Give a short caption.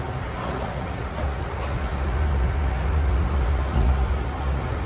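Mitsubishi passenger lift: a few clicks.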